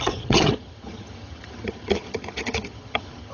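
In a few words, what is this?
screws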